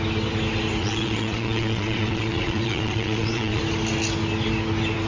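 Outdoor background: a steady low hum holding a few constant tones, with a few faint bird chirps over it.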